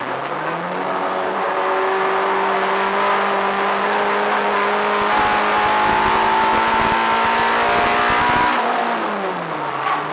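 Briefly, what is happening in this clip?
Peugeot 106 GTi's 1.6-litre 16-valve four-cylinder on Jenvey individual throttle bodies, heard from inside the cabin, running hard on track.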